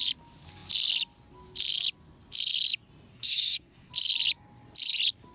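A hand-fed budgerigar chick giving a run of short, loud, rasping begging calls, a little faster than one a second, while being fed from a syringe.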